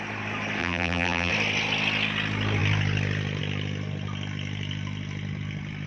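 A motor vehicle's engine running steadily, swelling louder about a second in and fading again, as of a vehicle passing by.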